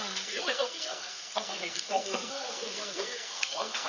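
Thin-sliced beef brisket sizzling steadily on a tabletop grill plate, with voices in the background.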